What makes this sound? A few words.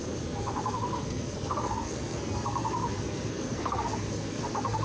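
animal call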